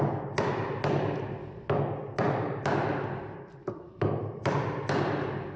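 A steel hammer striking the handle of a Narex mortise chisel, driving it into a block of wood to chop a mortise: about ten sharp blows, roughly two a second with a brief pause near the middle, each with a short ringing tail.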